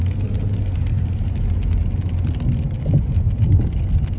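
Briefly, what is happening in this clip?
Car driving on a wet city street, heard from inside the cabin: a steady low rumble of engine and tyres.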